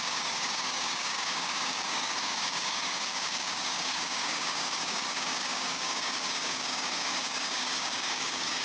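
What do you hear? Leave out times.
A John Deere 9510 combine harvesting corn close by: a loud, steady rushing noise of the machine running.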